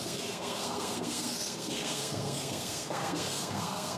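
A duster rubbing across a chalkboard, erasing chalk writing in repeated back-and-forth strokes, about two a second.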